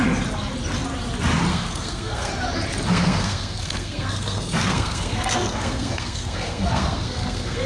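Hooves of a horse ridden on the soft dirt of an arena floor, several dull thuds about every second and a half, with indistinct voices in the background.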